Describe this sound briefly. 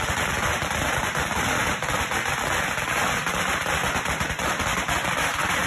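A long hanging string of firecrackers going off in a dense, continuous rapid-fire crackle of bangs.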